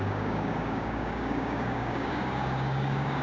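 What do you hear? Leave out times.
Diesel engines of a KiHa 40 and KiHa 48 railcar train running steadily at idle.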